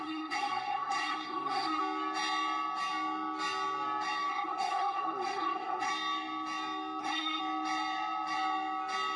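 Temple bells ringing continuously, struck about twice a second, each strike ringing on into the next.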